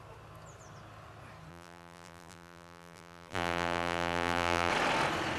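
Tractor engine idling, a steady low hum that steps up slightly in pitch about one and a half seconds in. Near three and a half seconds in, the sound jumps abruptly to a much louder rushing noise.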